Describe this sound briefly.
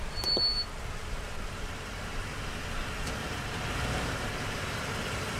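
Toyota pickup truck's engine running with a low rumble as the truck rolls slowly over asphalt.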